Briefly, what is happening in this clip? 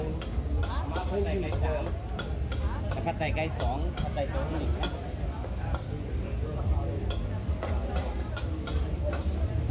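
Long-handled metal ladle repeatedly scraping and clanking against a steel wok as food is stir-fried, with sizzling in the pan and a steady low rumble underneath.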